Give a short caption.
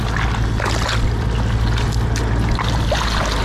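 Footsteps squelching and splashing through shallow muddy water in a flooded field, a string of short wet splashes, over a steady low hum.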